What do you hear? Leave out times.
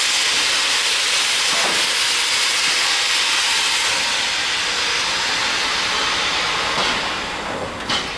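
Steady hiss of steam escaping from class 52 steam locomotive 52 6106 as it stands under steam, with a few light knocks.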